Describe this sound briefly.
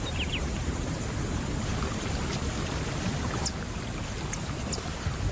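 Shallow water sloshing and splashing steadily as a lion moves through it, with a few faint short chirps.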